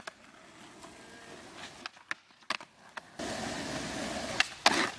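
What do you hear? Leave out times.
Skateboards rolling on rough concrete, with repeated sharp clacks of boards popping and landing and a board grinding along a ledge.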